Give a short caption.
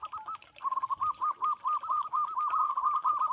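Zebra doves (perkutut) cooing in runs of rapid, quavering staccato notes.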